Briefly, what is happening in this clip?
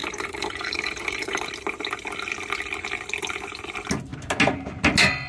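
Pour-over coffee brewing.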